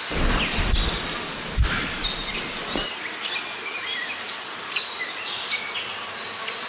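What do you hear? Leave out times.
Forest ambience: small birds singing fast, repeated trills of high chirps.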